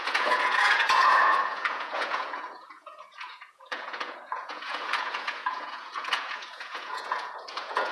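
Electrical wires being pulled through conduits and handled at a metal distribution board: irregular scraping, rustling and small clicks, with a sharp knock about half a second in and a short lull near the middle.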